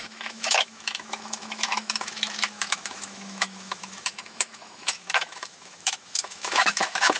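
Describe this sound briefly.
Small screws being undone with a screwdriver on a metal avionics chassis: scattered light metallic clicks and rattles.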